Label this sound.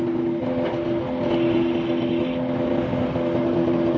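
forklift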